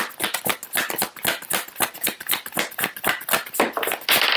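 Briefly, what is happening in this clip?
A deck of oracle cards being shuffled by hand.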